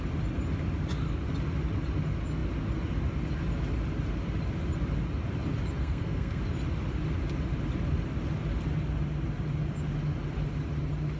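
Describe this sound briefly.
Cabin noise of a Boeing 747-400 on its landing roll: a steady low rumble of engines and runway.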